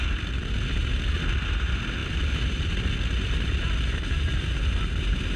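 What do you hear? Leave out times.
Skeeter bass boat running at speed across open water: steady engine and water noise, with heavy wind rumble on the microphone.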